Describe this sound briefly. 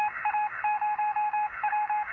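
Morse code beeps: a single mid-pitched tone keyed on and off in short dots and longer dashes, over a steady hiss.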